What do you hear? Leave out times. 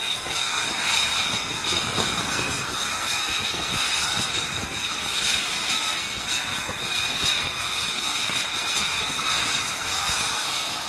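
F-35 Lightning II's single Pratt & Whitney F135 turbofan running at low taxi power: a steady high whine over a rushing noise, holding even throughout.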